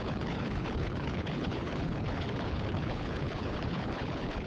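Tornado winds with heavy rain blasting a security camera's microphone: a loud, dense, steady rush that drops off sharply near the end.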